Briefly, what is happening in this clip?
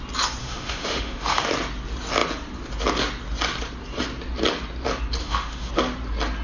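Close-up crunching and chewing of frost-covered ice.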